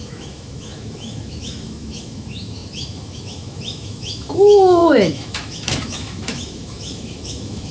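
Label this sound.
bird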